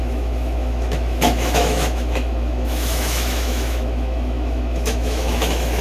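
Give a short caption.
A cardboard shipping box being opened by hand: packing tape slit, flaps scraping and rustling.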